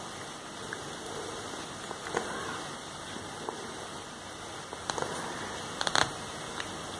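Small pliers squeezing a metal crimp bead onto a cord end: a few faint clicks, most in the second half, over a low steady hiss.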